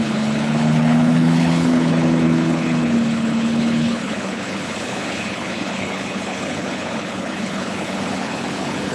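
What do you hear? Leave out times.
Road traffic passing on a multi-lane highway, with steady engine and tyre noise.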